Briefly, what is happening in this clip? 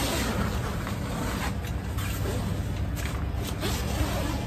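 Tent window zipper being pulled open along the fabric panel of an E-Z UP camping cube tent, with the nylon rustling.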